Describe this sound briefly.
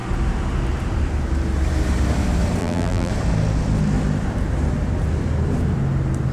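Street traffic: car engines running and vehicles driving past.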